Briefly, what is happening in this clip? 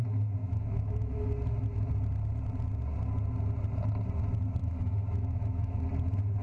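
Race truck engine heard from inside the caged cab, running hard under load at a steady pitch.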